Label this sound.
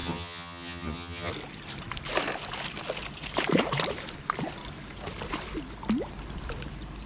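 water splash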